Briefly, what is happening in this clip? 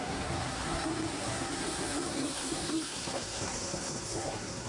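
BR Standard Class 4 steam locomotive 75069 standing with a steady hiss of steam and a thin whistling tone.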